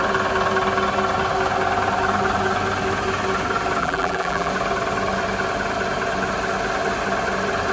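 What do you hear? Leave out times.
High-speed label die-cutting and slitting machine running at speed, a steady mechanical hum with a constant mid-pitched tone.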